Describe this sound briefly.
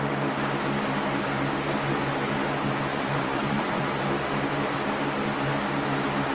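Large metal-caged Mastercraft fan running steadily: an even rush of air with a low steady hum underneath.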